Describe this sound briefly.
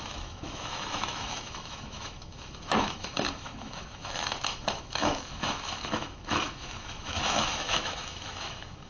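Bubble wrap and packing tape being cut and pulled open with a small blade: irregular crinkling and rustling, with sharp clicks and crackles now and then.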